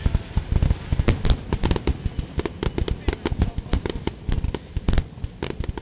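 Aerial fireworks launching and bursting in a rapid barrage: a dense run of sharp bangs and crackles, many a second.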